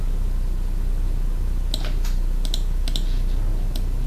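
Sharp clicks of a computer mouse and keyboard: one at the start, then a cluster of about six from two to four seconds in, over a low steady electrical hum.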